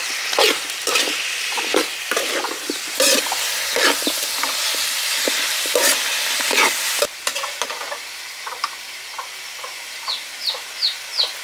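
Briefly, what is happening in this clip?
A metal ladle stirring pork ribs, pineapple and peppers in a sizzling wok, with repeated sharp clinks against the pan.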